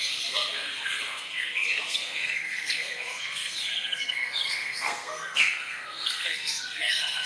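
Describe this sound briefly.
White-rumped shamas singing at once: a dense, unbroken tangle of chirps, whistles and quick rising and falling notes.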